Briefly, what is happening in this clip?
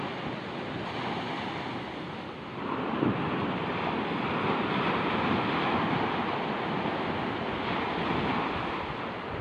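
Ocean waves breaking on a sandy beach.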